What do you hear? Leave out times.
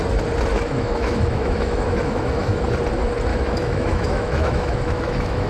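Riding noise from a bicycle-type vehicle rolling along a city street: tyres rumbling over the asphalt, with a steady thin motor whine that rises slightly in pitch.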